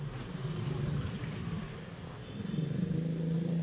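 Motorbike engine running, its pitch rising a little past halfway through and then holding steady and louder.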